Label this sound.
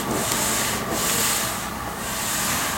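iron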